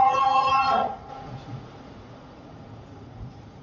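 A long held sung note from a chanting voice, ending with a slight downward bend about a second in. Quiet hall murmur follows.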